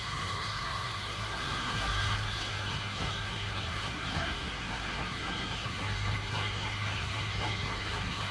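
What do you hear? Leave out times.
Small steam tank locomotive working slowly, a steady hiss of steam over a low rumble.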